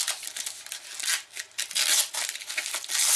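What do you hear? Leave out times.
Foil wrapper of a hockey card pack being handled and torn open: irregular crinkling and crackling.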